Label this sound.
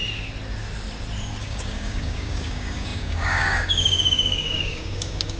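bird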